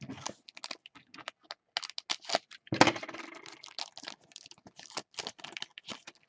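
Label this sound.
card pack wrapper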